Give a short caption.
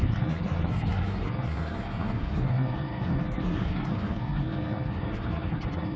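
Steady city traffic noise with a low engine hum.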